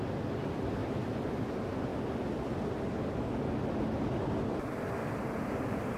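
Ocean surf breaking and washing up on a sandy beach, a steady rushing wash of water.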